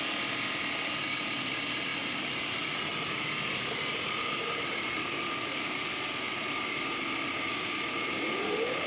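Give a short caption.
Breton Huracan multi-blade slab saw cutting a 12 mm ceramic slab, its saw heads running with a steady, loud whine made of several held tones over a dense grinding noise.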